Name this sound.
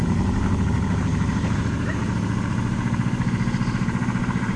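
car engine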